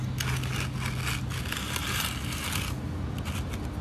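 Hands scraping and rubbing against a clear plastic bowl and a soft ball of dough bait, with a few small clicks, over a steady low hum.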